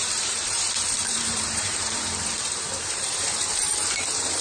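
Hot oil sizzling steadily in a steel kadai as boiled spiny gourds fry with onions, with a couple of faint clicks.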